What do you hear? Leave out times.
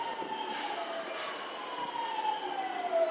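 JR East 209 series electric train pulling into the platform and braking: its traction motor whine falls steadily in pitch as it slows, over the rumble and light squeal of wheels on rail.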